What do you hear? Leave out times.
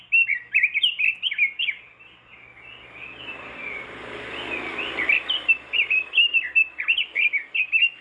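Red-billed leiothrix (Pekin robin) singing a fast, near-continuous run of chattering, warbled whistled notes.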